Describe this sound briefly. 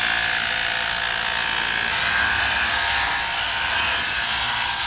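Sheep-shearing machine handpiece running steadily, its comb and cutter clipping the wool off a sheep's belly: a loud, even, high-pitched buzz.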